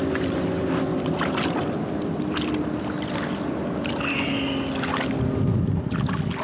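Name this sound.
motorboat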